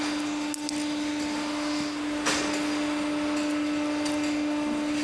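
A steady humming tone runs throughout. Over it come two quick clicks about half a second in, then fainter handling, as pellets are pressed into an air rifle's ten-shot rotary magazine and the magazine is fitted back into the rifle.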